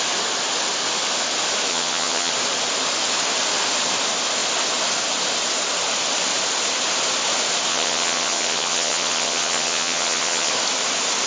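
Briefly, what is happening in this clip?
Water cascading in small waterfalls over rock: a steady, full rushing.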